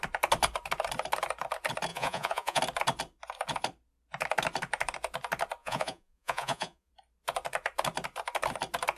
Typing sounds: PC-1600 XT keyboard
Typing test of a PC-1600 keyboard. Switches are (probably) Mitsumi KCM. I have done my best to eliminate the sound of the stabilizer wires but the space bar is difficult and I haven't been able to silence it.
keyboard, keystroke, mechanical, type, typing, vintage